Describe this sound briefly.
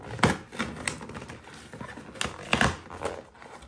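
A cardboard shipping box being torn open by hand, with packing tape ripping and flaps being pulled back in irregular sharp crackles and tears.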